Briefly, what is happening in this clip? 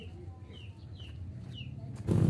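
Small birds chirp in short falling notes over a faint engine hum that grows louder.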